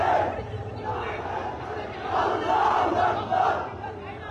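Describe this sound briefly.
Large crowd of men shouting, many voices overlapping at once.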